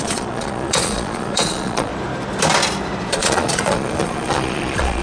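Coin-operated capsule-toy (gashapon) machine's knob being turned by hand: a string of separate sharp ratcheting clicks and clacks from the mechanism as it dispenses a capsule.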